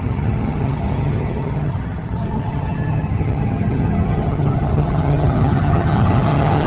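A fire engine's diesel engine and tyres growing steadily louder as the truck approaches, loudest as it passes close by near the end. No siren is sounding.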